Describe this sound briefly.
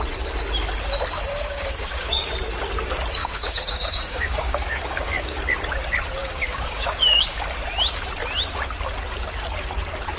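Birds chirping and calling outdoors.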